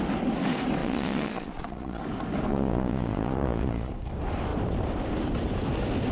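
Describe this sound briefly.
Wind rushing over the microphone during a fast snowboard descent, with the board scraping over packed, tracked piste snow. It is a loud, steady noisy rush with a heavy low rumble that swells and eases a little with the turns.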